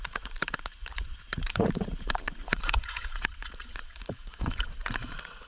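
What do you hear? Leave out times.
Water heard from a camera at the surface.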